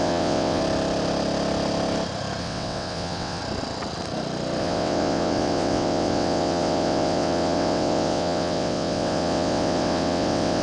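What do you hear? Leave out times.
Triumph Trials Cub's single-cylinder four-stroke engine running at a steady pace on the road.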